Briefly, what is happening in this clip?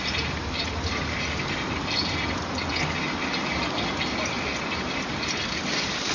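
A Daihatsu kei minivan drives slowly past.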